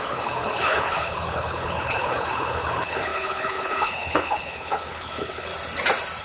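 Tractor-powered firewood processor running with the tractor engine humming steadily underneath. In the second half, sharp knocks of split wood pieces dropping off the conveyor onto the pile, the loudest about five and a half seconds in.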